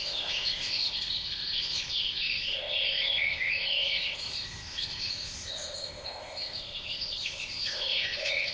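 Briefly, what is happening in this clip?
A dense chorus of many small songbirds chirping and trilling together.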